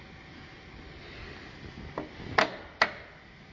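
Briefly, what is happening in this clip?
Sharp metallic clicks of needle-nose pliers working the wires of a lamp connector.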